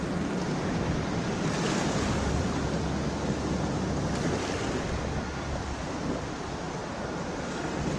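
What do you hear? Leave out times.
Small river waves lapping and splashing against the shoreline rocks.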